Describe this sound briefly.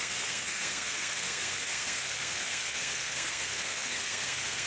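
Steady rushing hiss of noise, like rain or running water.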